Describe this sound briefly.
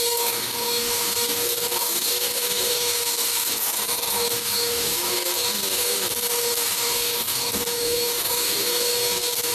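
Bissell Helix Turbo upright vacuum running with a steady motor whine, sucking up crunchy debris that crackles and rattles through it in repeated surges.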